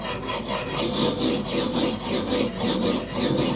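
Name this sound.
knife cutting rope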